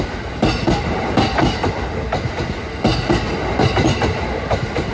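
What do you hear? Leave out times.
An E231 series 1000 coupled with an E233 series 3000 commuter EMU rolls slowly past, pulling away from a passing loop.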